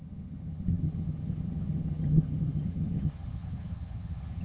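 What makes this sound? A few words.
microphone noise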